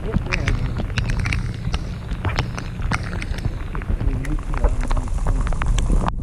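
Wind rumbling on the microphone in steady rain, with many irregular sharp ticks of raindrops striking close by.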